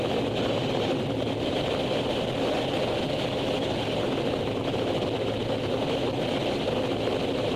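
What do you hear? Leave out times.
Air Tractor 402B's Pratt & Whitney PT6A turboprop engine and propeller running steadily in flight, heard from the cockpit: a constant drone with a high whine over it.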